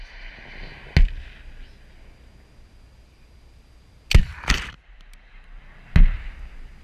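Sharp blast reports from 84 mm Carl Gustav recoilless rifle fire and rounds bursting downrange: one about a second in, the loudest just past the middle followed at once by a second, and another about six seconds in, each trailing off in an echo.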